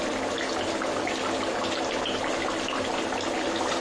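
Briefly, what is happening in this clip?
Chandrakala pastries deep-frying in oil in a steel kadhai: the oil bubbles gently in a steady soft sizzle with many small scattered crackles, over a faint steady hum.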